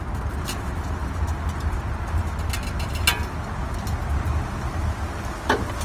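Front suspension of a Ford E450 settling as the floor jack is lowered, with a few sharp metallic clicks and a brief creak as the old shock absorber drops free. A low, steady rumble runs underneath.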